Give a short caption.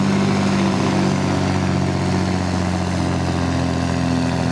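Scania P92 truck's diesel engine running hard under full load as it drags a pulling sled, a steady deep engine note throughout.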